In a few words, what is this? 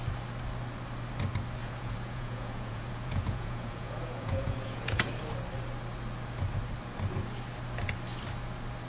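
computer keyboard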